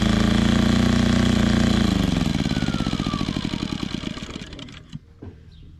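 Firman W2000i inverter generator's 80 cc engine running steadily under load, then, about two seconds in, running out of fuel. It slows, its whine falls in pitch and the separate firing strokes grow slower until it dies about five seconds in, with two faint clicks as it stops.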